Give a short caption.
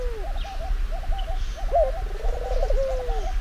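Barbary (ringneck) dove cooing.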